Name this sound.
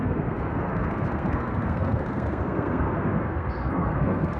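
jet aircraft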